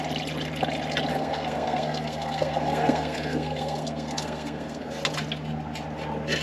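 Transmission fluid draining from the edge of a loosened transmission pan: a faint, steady trickle, with a few light clicks.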